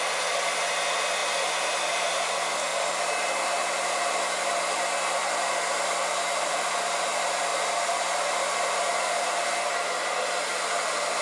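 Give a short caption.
Portable electric transfer pump running steadily as it pumps propylene glycol antifreeze from a bucket into a boiler heating system.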